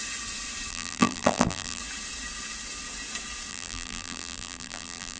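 Steady sizzling of corn kernels toasting in hot fat in a lidded pot, with three sharp pops between one and two seconds in as kernels burst, and a couple of fainter ticks later.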